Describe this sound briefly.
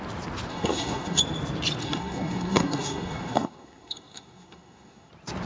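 Tennis rackets striking the ball in a doubles rally.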